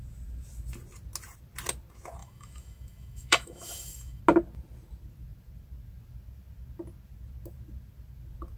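Glass ink bottle handled and its screw cap unscrewed and set down, with a few sharp clicks and a brief scrape, the loudest clicks about three and a half and four and a half seconds in. Then a few small ticks of a metal dip-pen nib against the bottle's glass rim as it is dipped in ink.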